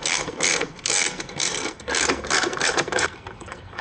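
Hand ratchet wrench with an 8 mm socket clicking in quick bursts as it backs off the nuts holding a car door speaker, pausing briefly near the end.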